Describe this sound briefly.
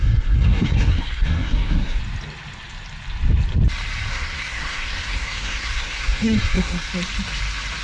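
Rabbit pieces frying in a pan.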